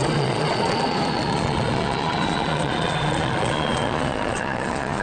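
A line of plastic toy dump trucks rolling over paving stones and dry grass, making a steady rumbling noise with many small crackling clicks. A faint whine slowly falls in pitch across it.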